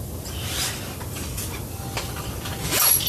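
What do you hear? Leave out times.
Bedding and fabric rustling with light knocks as things are handled and arranged on a mattress.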